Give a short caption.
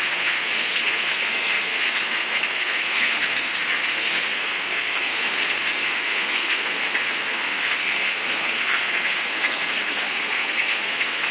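A steady rain downpour: a continuous hiss dotted with many separate drop hits.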